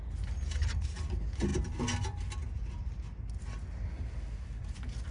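Light metallic clicks and creaks from a rear brake caliper being handled while its handbrake-type piston is wound back in, over a steady low rumble.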